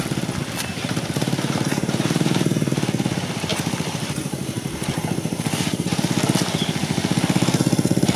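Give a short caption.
A small engine running steadily, a low pulsing hum.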